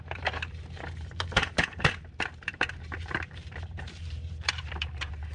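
Hard plastic clicks and knocks from handling a C-Tug kayak trolley's plastic frame, wheel cradles and strap, a dozen or more sharp taps with the loudest about a second and a half and two seconds in, over a steady low hum.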